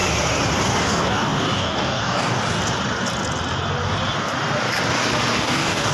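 Steady wind and road noise on the microphone while travelling in a moving vehicle, with no clear engine note, dropping off abruptly near the end.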